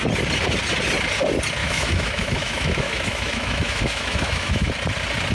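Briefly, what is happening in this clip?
Safari jeep driving along a forest track: a steady low engine and road rumble with frequent irregular low thumps.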